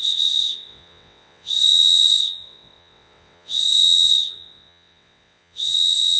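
A hand-held whistle blown in four loud, shrill blasts: first a string of quick toots, then three steady blasts of about a second each, roughly two seconds apart. It is blown to scare off a wild animal near the camp.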